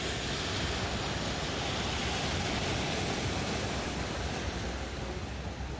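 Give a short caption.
Sea waves breaking on a pebble beach.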